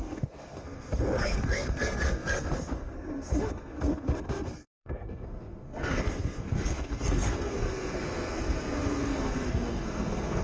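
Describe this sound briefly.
Traxxas RC trucks heard from an onboard camera: electric motor and gear whine rising and falling with the throttle, over tyre and dirt noise and wind rush on the microphone, with several sharp knocks from bumps and landings.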